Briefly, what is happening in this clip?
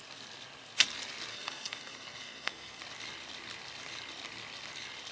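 K'nex plastic gear train of a torque-sensitive automatic transmission running, a steady rattling clatter of meshing plastic gears with many small clicks.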